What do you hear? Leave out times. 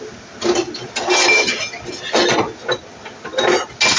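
Kitchen clatter.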